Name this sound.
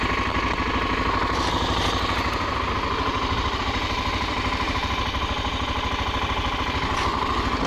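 motorcycle engine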